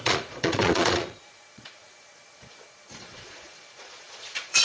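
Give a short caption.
Scraping and knocking of things being moved and handled at a workbench, in short bursts separated by pauses.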